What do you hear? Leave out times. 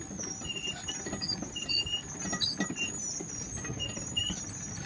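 Rope-hauled haulage-way trolley climbing its rails, heard as a low rumble.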